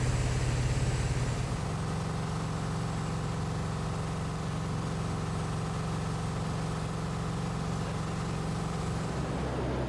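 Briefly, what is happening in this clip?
Grob G 109B motor glider's flat-four engine and propeller droning steadily, heard inside the cockpit during flight.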